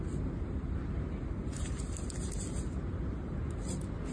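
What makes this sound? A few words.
room tone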